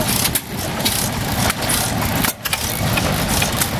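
Antique hit-and-miss stationary gas engine running, firing in uneven beats with two brief lulls.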